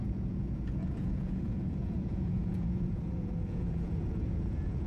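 Boeing 737-800 rolling out on the runway after landing, heard inside the cabin: a loud, steady low rumble of wheels and CFM56 engines. A steady low hum stands out through the middle.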